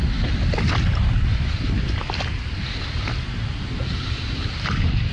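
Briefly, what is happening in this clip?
Wind rumbling on the microphone and sea water lapping and slapping against an inflatable boat's hull, with scattered sharp clicks and knocks.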